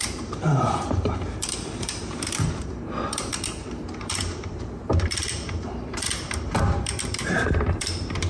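Hand socket ratchet clicking in short, irregular runs, with small metal clinks, as the flywheel bolts are run in against the crankshaft.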